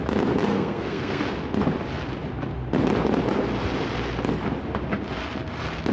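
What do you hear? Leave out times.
Fireworks display.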